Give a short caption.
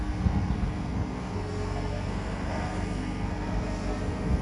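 Liebherr A 904 C Litronic wheeled excavator's diesel engine running steadily.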